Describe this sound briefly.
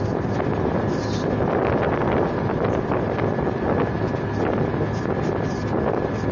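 Boat engine running steadily with a low hum, under wind buffeting the microphone on a moving pilot boat.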